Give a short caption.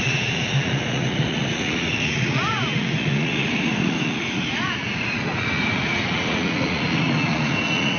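Stearman biplane's radial engine and propeller droning overhead, its pitch drifting slowly up and down as the plane manoeuvres.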